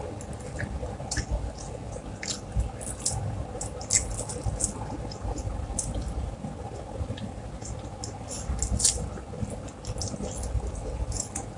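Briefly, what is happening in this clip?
Close-up wet eating sounds of someone eating rice and fried fish by hand: irregular lip smacks and chewing clicks, with a faint steady hum underneath.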